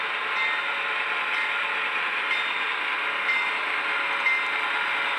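Broadway Limited GE AC6000CW model diesel locomotives running, their onboard sound decoders playing diesel engine sound through small speakers over the rumble of the train on the track, with a short tick about once a second.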